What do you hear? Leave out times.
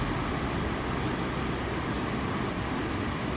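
Steady outdoor roar of surf and wind noise.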